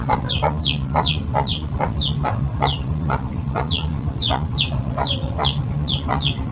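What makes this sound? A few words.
animal calls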